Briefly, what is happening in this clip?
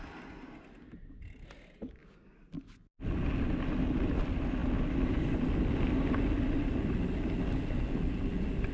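Wind rush and tyre rumble on a fast descent over a dirt road, a steady noisy roar.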